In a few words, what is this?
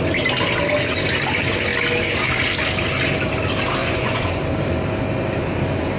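pouring water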